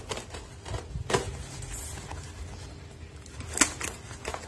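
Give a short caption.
A yellow mailer envelope being slit along its edge with a razor blade and torn open by hand: scattered crinkling, tearing and sharp scratchy clicks.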